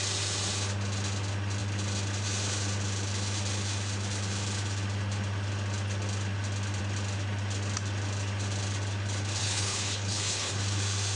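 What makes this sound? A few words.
lathe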